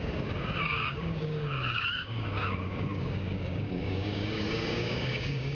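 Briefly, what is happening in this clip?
Toyota Celica GT-Four's turbocharged four-cylinder engine, heard close from the front wing outside the car, revving up and dropping back again and again as the car is driven through the gears.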